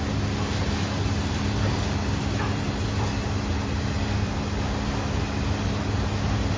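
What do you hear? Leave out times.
A freight train of autorack cars rolling past on the rails: a steady, unbroken running noise with a low hum under it.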